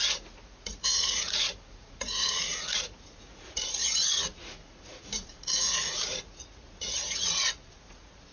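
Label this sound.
knife on whetstone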